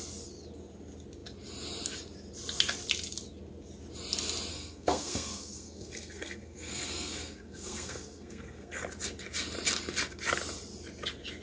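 Cured Cement All castings being worked free of thin plastic molds by hand: several bursts of crunching and crackling, with a few sharp clicks, as the plastic flexes and flakes of cement break away.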